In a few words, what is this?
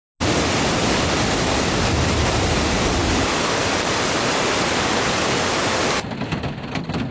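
rain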